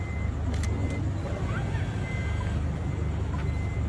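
A van's engine idling with a steady low rumble, a faint thin tone coming and going, and a couple of sharp clicks just under a second in.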